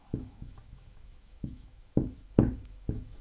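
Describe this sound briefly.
Dry-erase marker writing on a whiteboard: a run of short, irregular strokes and taps as a word is written out.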